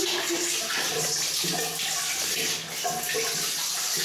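Water running from a bidet tap into the ceramic bowl, splashing as a Weimaraner puppy laps at the stream.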